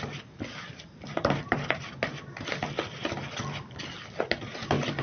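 Plastic spatula stirring and scraping a thick flour bait dough around a metal bowl, with irregular scrapes and knocks against the bowl.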